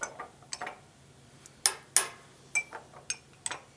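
Spoon clicking and clinking against a small glass jar of peach jam as the jam is scooped out: a string of light, irregular clicks, one with a brief glassy ring near the end.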